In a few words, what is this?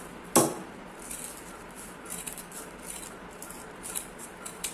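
scissors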